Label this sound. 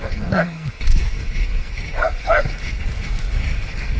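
dog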